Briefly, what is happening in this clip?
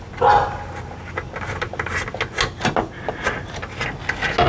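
Scattered small metallic clicks and taps of latch hardware being fitted by hand, a nut and bolt worked into the hood latch bracket in a cramped spot.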